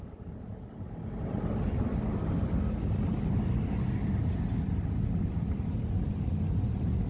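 Road and engine noise from inside a moving vehicle's cabin: a steady low rumble that grows louder about one and a half seconds in and then holds.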